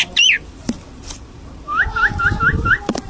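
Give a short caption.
Common myna calling.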